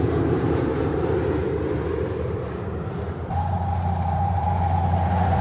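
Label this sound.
truck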